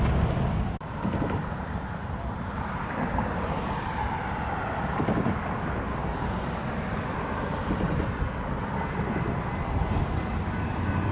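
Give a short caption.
Vehicles passing at a railroad grade crossing.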